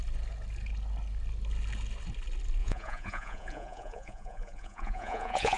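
Low rumble of wind and boat noise, then after a cut the muffled gurgling and trickling of water heard with the camera underwater, swelling into a loud rush of water near the end.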